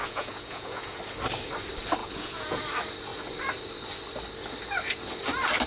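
Newborn husky puppies squeaking and whimpering: many short, high squeaks that rise and fall in pitch, with a couple of brief rustles, one about one and a half seconds in and one near the end.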